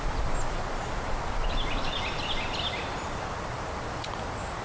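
Outdoor background noise with a low wind rumble on the microphone and faint, distant bird chirps in the middle. One sharp click comes near the end.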